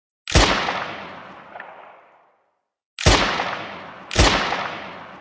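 Three gunshots out of silence, the first about half a second in and the other two close together about a second apart near the middle; each one echoes and dies away over a second or more.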